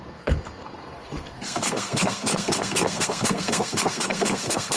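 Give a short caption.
Rapid, even footsteps.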